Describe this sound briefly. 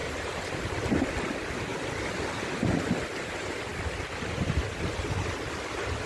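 Shallow sea waves washing and lapping steadily over a flat beach close to the water's surface, with a few brief louder thumps.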